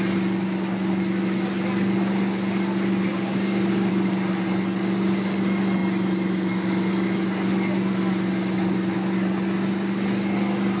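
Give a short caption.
Tow boat's engine running at a steady speed with a constant low drone, over the continuous rush of the churning boat wake.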